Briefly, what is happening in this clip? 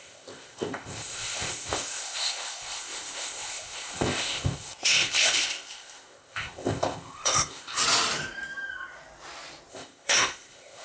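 Clothes hangers clacking on a wardrobe rail, with cloth rustling as garments are hung up; a few sharp clacks stand out.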